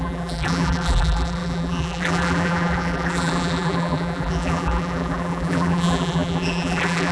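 A squash rally on a glass court: the ball is struck by the rackets and slaps off the walls in about seven sharp hits, roughly one a second, the loudest near the end. Short high squeaks of players' shoes on the court floor come between the hits.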